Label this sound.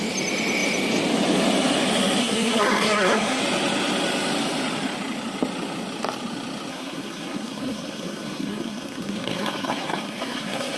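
car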